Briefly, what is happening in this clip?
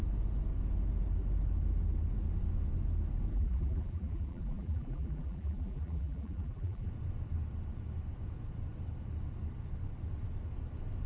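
Road and engine noise inside the cabin of a Hyundai Staria Lounge van driving on a city road: a steady low rumble.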